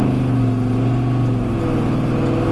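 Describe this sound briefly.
A car's engine and road noise heard from inside the cabin as the car drives and accelerates along the highway. The engine note steps to a new pitch a few times.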